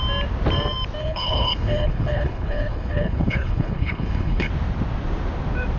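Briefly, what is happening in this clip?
Paragliding variometer beeping its climb tone.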